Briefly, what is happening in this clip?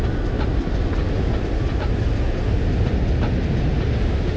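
Strong wind buffeting the microphone.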